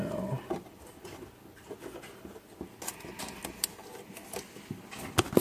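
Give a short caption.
Hands handling and twisting stripped electrical wires together: soft rustling and a few sharp small clicks.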